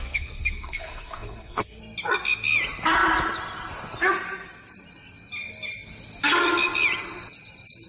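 Steady, shrill chorus of crickets or similar insects chirping at dusk, pulsing evenly throughout. A few louder short sounds stand out over it, the loudest about three and six seconds in.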